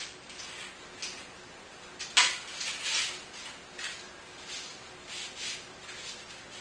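A person's footsteps and shuffling on a tiled floor, with one sharp knock about two seconds in.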